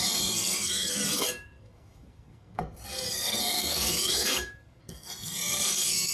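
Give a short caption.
Water runs onto a wet whetstone.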